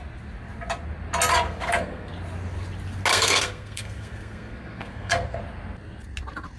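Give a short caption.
Scattered metal clicks, taps and clanks of hand tools working on an air conditioner's condenser fan motor, trying to free a part that is stuck fast.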